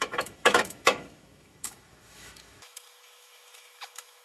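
Ratchet wrench with an E12 Torx socket clicking and clinking on the alternator's top mounting bolts. A few sharp clicks come in the first two seconds, then fainter ticks near the end.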